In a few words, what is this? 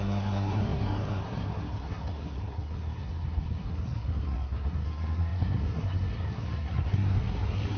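traffic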